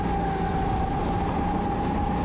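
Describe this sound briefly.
Racing kart engine running hard at speed.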